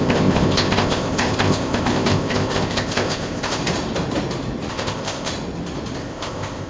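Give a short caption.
An R46 New York subway train runs through the station on the elevated steel structure's express track without stopping, its wheels clattering over rail joints with a rapid run of clicks.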